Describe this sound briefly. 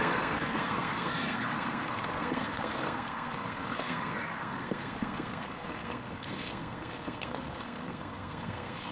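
Goat kids moving about a straw-covered pen, their small hooves tapping and scuffing on straw and wooden boards in short irregular clicks.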